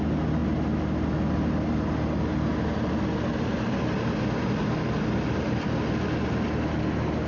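1963 General Electric Thinline through-the-wall air conditioner running on high cool: the fan blows air through the grille over a steady compressor hum. It runs smoothly, which the owner takes for a healthy compressor.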